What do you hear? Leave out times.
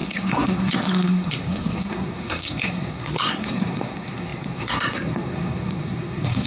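Close-miked eating of ramen noodles from budae-jjigae (army stew).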